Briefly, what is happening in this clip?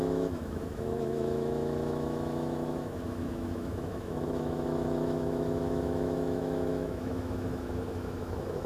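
Yamaha MT-10's crossplane inline-four engine heard from the rider's seat. It slows with a falling pitch and a few gear changes, runs steadily.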